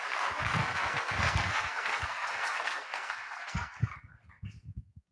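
Audience applauding, the clapping dying away about four seconds in, followed by a few scattered low knocks.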